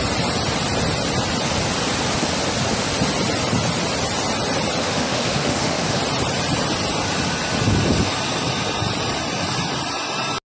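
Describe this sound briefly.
Flash-flood torrent of muddy water rushing down a wadi channel: a steady, dense rush of water noise.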